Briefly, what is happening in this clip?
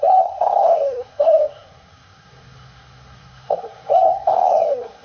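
Male spotted dove cooing.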